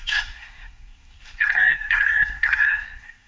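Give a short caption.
Lyrebird singing a varied medley of mimicked calls.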